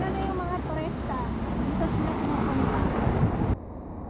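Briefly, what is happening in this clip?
Road traffic driving past close by, with a car's engine drone and tyre noise, under a woman talking.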